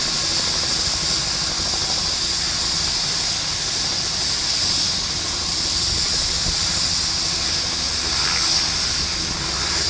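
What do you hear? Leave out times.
Twin turbine engines of an AgustaWestland A109 helicopter running at ground idle with the main rotor turning: a steady high-pitched turbine whine and hiss.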